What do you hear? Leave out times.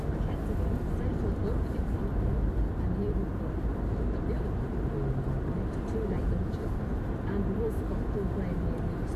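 Steady low rumble of engine and tyres heard inside a moving car's cabin, with a radio talk programme playing faintly underneath.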